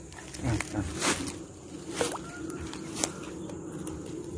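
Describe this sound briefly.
A hooked fish splashing and thrashing at the water surface on a bamboo pole's line as it is being lifted out, in a handful of short, separate splashes.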